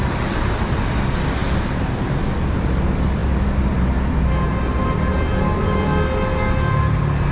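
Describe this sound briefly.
Street traffic: car engines running and passing in a steady rumble.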